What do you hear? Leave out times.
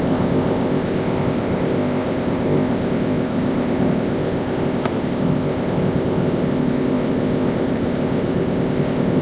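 A motor running steadily: an even mechanical hum with several low steady tones and no change in speed.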